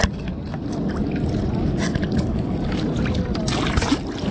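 Water rushing through a spillway, a steady low rumbling wash, with a few sharp clicks and rustles of handling over it.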